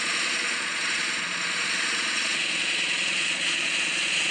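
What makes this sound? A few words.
lathe drilling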